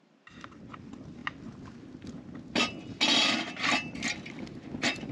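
Metal camping pot and lid clinking and clattering against the fire stones as the pot is set into a burning campfire. The loudest clatter comes about halfway through, over the steady crackle of the wood fire.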